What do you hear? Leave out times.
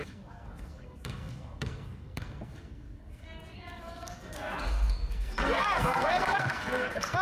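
Basketball game on a gym's hardwood court: a basketball bouncing, with sneakers squeaking and players and spectators shouting.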